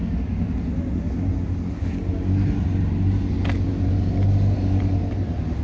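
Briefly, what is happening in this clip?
A car engine running steadily at idle.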